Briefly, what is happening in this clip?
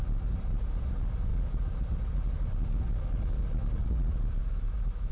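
Loud, steady low rumble of wind buffeting an outdoor nest camera's microphone, with no breaks.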